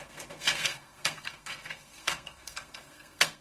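About half a dozen sharp clicks and knocks at irregular intervals: hardware being handled and fitted in an open metal computer case.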